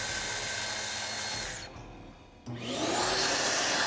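A cordless drill runs steadily for about two seconds and stops. About a second later a shop vacuum switches on, its whine rising as the motor spins up, with a loud rush of air near the end.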